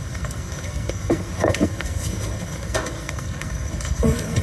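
A few sharp knocks and bumps of a hand against the wooden hive table and hive box, the loudest about one and a half seconds in and more near the end, over the steady hum of honey bees.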